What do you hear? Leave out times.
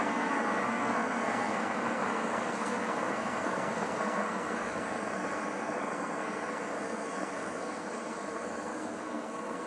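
Pressurized steam rushing from a small stainless boiler into the mash, a steady loud hiss that raises the mash temperature.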